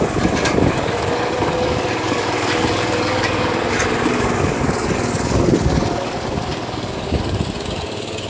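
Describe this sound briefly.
Garden tractor's small engine running steadily as it tows a trailer.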